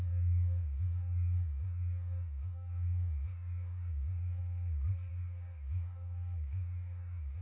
FX Vibration Tool LR
A very powerful vibration tool is recorded here.
Effects, Free, Recording, Vibrator